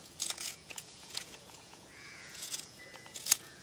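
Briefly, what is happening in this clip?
Irregular sharp clicks and taps on a hard plastic pencil box with a built-in sharpener, as fingers and a pencil tap and scratch at its lid and sharpener.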